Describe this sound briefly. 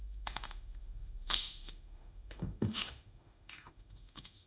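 Soft clay and slime pulled out of plastic trays and handled by hand.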